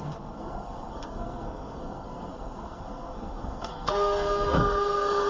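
Steady road and engine noise of a car driving, then about four seconds in a car horn is sounded and held, with a single thump just after it starts.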